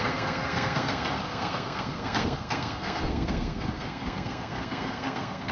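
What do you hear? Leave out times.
Steady rumbling roar of an Airbus A320-family jet airliner running on the apron.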